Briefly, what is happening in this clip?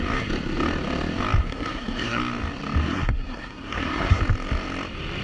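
Motocross dirt bike engine revving hard and dropping back as the rider races through turns and jumps, with choppy wind buffeting and clatter on a helmet-mounted camera.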